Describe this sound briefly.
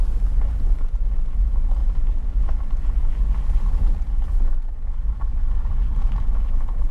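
Vehicle driving slowly on a gravel road: a steady low rumble of engine and tyres.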